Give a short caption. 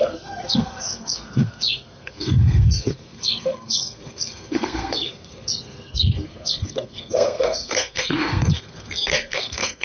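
Birds chirping over and over in short high calls.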